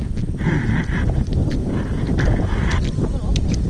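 Boots squelching and sucking in thick, wet flood mud with each step, over a low wind rumble on the microphone.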